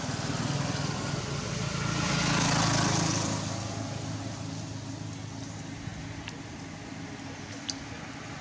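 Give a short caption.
A motor vehicle's engine passing on the road.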